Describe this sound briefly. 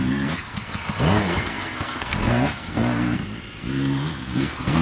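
Enduro motorcycle engine revving hard, its pitch climbing and dropping back again and again as the throttle is worked.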